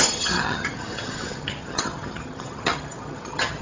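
Forks and spoons clinking and scraping against plates while eating noodles: a short burst of clatter at the start, then scattered single clicks.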